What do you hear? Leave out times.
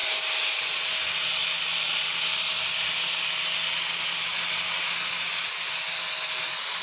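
A 4-inch electric angle grinder fitted with a wire cup brush runs at steady speed, scrubbing paint off steel reinforcing bars. A constant motor whine sits under a steady, hissing scrape throughout.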